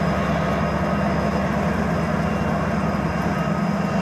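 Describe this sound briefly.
Diesel locomotive engine running, a steady low drone with a few held higher tones, as the train moves slowly past.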